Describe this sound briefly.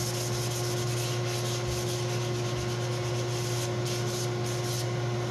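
Sandpaper rubbed by hand along the edges of a wooden board, many quick, irregular back-and-forth strokes, over a steady low hum.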